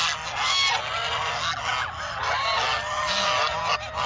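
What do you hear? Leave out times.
Geese honking among other poultry calling, a continuous overlapping din of many birds at once.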